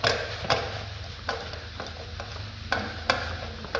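A rag scrubbing polish onto an old aluminum truck wheel by hand, in short, irregular scratchy strokes about two a second, over a steady low hum.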